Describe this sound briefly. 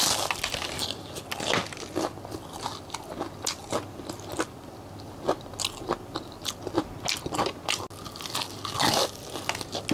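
Close-miked eating of KFC breaded fried chicken: crunchy bites into the crispy coating and wet chewing, full of sharp crackles.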